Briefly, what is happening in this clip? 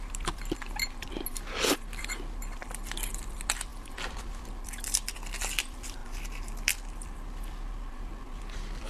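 Close-miked chewing, sucking and slurping on cooked red prawns, with irregular crackles and clicks as the shells are cracked and peeled apart by hand.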